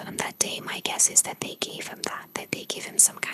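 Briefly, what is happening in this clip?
A woman whispering close into a microphone, her words broken by many small sharp clicks and bright hissing s-sounds.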